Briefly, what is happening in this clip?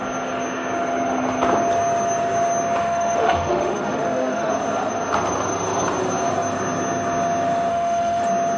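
Vacuum cleaner running steadily: a continuous rush of air over a constant motor hum, with a few short bumps now and then.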